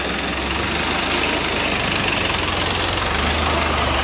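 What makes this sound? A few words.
truck engine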